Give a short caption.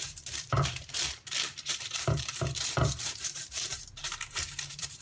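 Parchment paper rustling and crinkling as it is brushed with oil and smoothed by hand on a glass microwave plate, with several dull knocks along the way.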